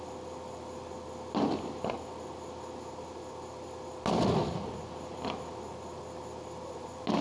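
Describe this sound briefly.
Aerial firework shells bursting overhead.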